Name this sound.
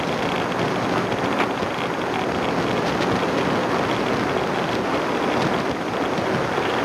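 wind sound effect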